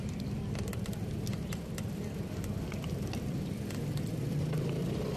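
Street traffic: vehicle engines running steadily, with one engine growing louder near the end as a motorcycle tricycle draws close. Scattered light clicks are heard along with it.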